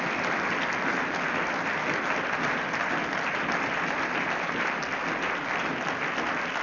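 A large gathering of parliament members applauding steadily: dense, even clapping that holds at one level.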